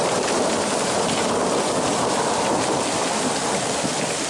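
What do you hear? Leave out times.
Heavy thunderstorm downpour of rain and hail pattering steadily.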